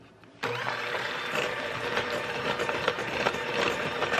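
Electric hand mixer switched on about half a second in, then running steadily as its beaters work through thick banana cake batter in a mixing bowl.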